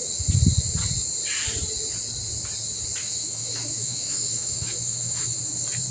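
Cicadas singing in a steady, continuous high-pitched drone, with a few faint ticks scattered through it.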